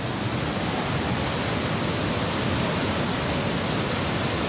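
Steady rush of water pouring out of a dam's gates, an even noise that does not change.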